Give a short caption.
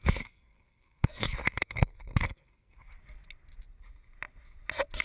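Handling noise from a camera strapped to a running dog's harness.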